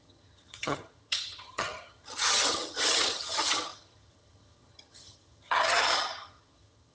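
Small kitchen items being taken out of a wooden drawer: a few light knocks, then several scraping, rustling swishes as things are slid and lifted across the drawer bottom, and a couple of clicks near the end.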